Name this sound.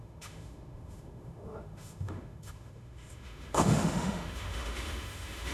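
pressure washer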